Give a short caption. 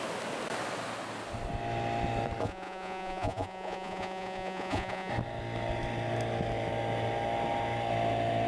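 Surf breaking and washing through the shallows.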